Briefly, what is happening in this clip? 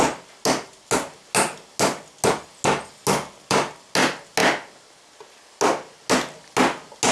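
Schnitzel meat being pounded thin and soft.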